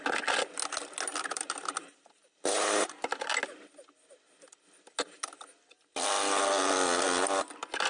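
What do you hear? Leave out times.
Metal handling noises: knocks, scrapes and clatter as a sewing machine's metal body is set on and shifted about the steel bed of a shop press.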